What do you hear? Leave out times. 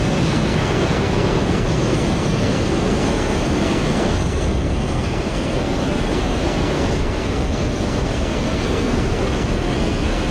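Train cars rolling past on the tracks: a loud, steady rumble and rail noise.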